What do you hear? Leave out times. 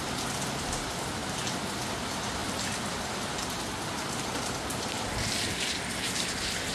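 Steady rain falling, with a few sharper single drops or drips landing now and then.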